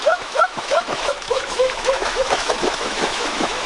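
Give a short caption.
Rushing water of a shallow, fast-flowing stream.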